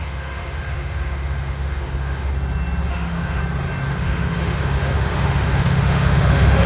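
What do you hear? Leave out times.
A Metra commuter train passing at speed.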